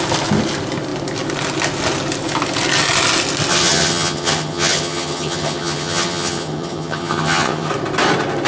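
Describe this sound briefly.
Kitchen clatter of dishes and cutlery handled at a counter while preparing toast: scattered knocks and clinks.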